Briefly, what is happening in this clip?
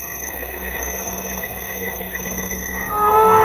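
Night-time bush ambience fades in after a moment of silence: insects chirping in a slow on-off pulse, with frogs calling.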